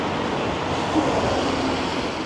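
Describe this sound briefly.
Vehicles passing on a wet street.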